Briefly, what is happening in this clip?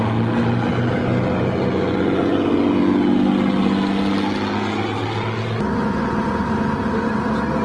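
Heavy eight-wheeled armored vehicles driving past, diesel engines running with a low drone.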